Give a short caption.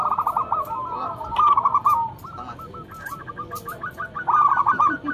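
Zebra doves (perkutut) calling.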